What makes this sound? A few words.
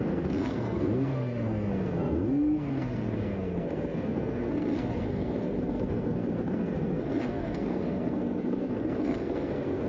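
motorcycle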